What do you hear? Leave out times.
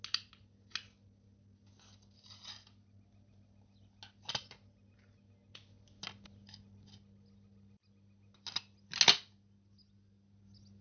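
Scattered sharp clicks and taps over a steady low hum.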